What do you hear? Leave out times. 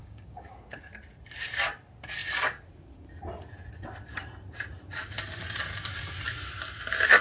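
Steel trowel scraping and working wet mortar in irregular strokes.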